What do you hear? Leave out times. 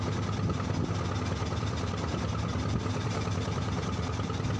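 Wooden fishing boat's engine running steadily, a constant low drone that neither rises nor falls.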